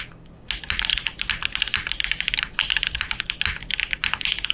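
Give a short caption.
Fast, continuous typing on a custom 60% top-mount mechanical keyboard with a POM plate, lubed and filmed SP-Star Polaris White switches and Cherry-profile keycaps: a dense stream of keystrokes with a few brief pauses.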